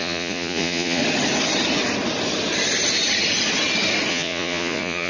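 Freight train of autorack cars rolling past close by: the steady noise of steel wheels running on the rails.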